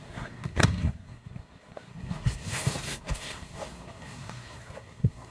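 Handling noise from a handheld camera moving about a car's interior: a few sharp knocks and a brief rustle, with no engine running.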